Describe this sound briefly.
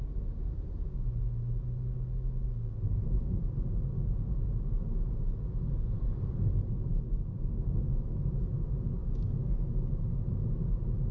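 Cabin sound of a Hyundai i30 Fastback N-Line with its 1.4 T-GDi turbocharged four-cylinder petrol engine. Steady road and tyre noise at about 90 km/h eases as the car slows to village speed.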